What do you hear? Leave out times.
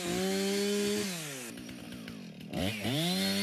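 Husqvarna two-stroke chainsaw cutting brush and saplings.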